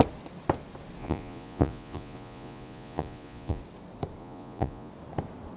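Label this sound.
taps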